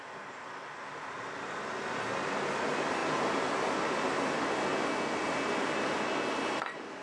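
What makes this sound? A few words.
shop noise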